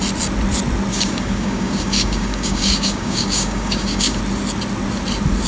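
A graphite pencil scratching faintly across paper in short, irregular strokes as an outline is sketched. A low steady hum sits beneath it.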